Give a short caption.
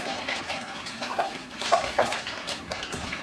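Several miniature schnauzers eating from plastic bowls on a tile floor: irregular rattling and clicking of food against the bowls and of bowls on the tiles.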